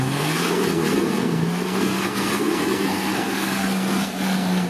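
Nissan Patrol Y60's diesel engine revving up and held at high revs under hard load as the 4x4 claws up a steep muddy slope. The note drops back right at the end.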